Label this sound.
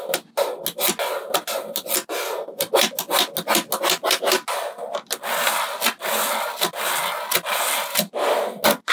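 magnetic balls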